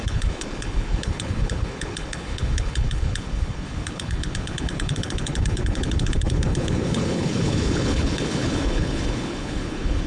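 Fishing reel's ratchet clicking in runs as line is pulled off the rod on its tripod: about four clicks a second at first, a faster run in the middle, then a short burst near the end, the sign of a fish taking the bait. Wind rumbles on the microphone throughout.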